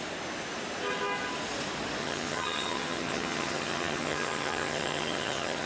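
Train horn sounding in several short blasts, about one, two and four seconds in, over a steady rushing noise, with a low rumble building from about two seconds in.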